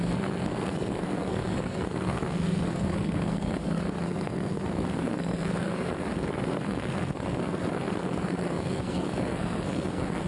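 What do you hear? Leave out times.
DJI Phantom quadcopter's electric motors and propellers running in flight, heard from the camera on board: a loud, steady drone with a low hum that swells and eases slightly, mixed with wind noise on the microphone.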